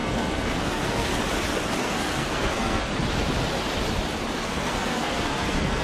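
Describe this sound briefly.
Steady rush of surf and breaking waves in rough inlet water, with wind buffeting the microphone.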